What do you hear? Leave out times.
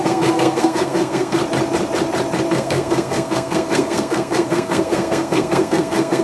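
YOKO portable computerized embroidery machine running, the needle stitching rapidly in a fast, even rhythm over a motor whine.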